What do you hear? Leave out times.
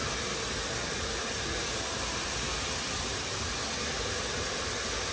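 Handheld hair dryer blowing steadily while a stylist dries long hair: an even, unbroken rush of air.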